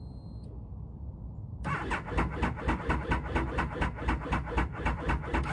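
Motorcycle electric starter cranking the cold engine at 30°F on a lithium iron battery. The engine turns over in even pulses, about five a second, for about four seconds, then the cranking stops without the engine catching.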